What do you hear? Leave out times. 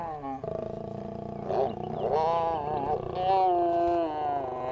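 African lions mating: a low rumble.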